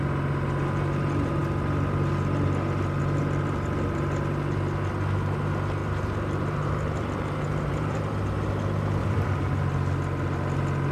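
Tractor engine running steadily, an even low hum with a faint rattle on top; it comes in suddenly and cuts off suddenly.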